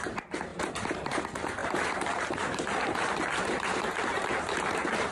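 A roomful of people applauding: scattered hand claps at first, thickening into dense, steady applause about one and a half seconds in.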